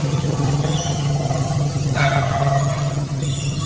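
Small engine running steadily with a fast, even pulse. A brief higher-pitched sound about two seconds in.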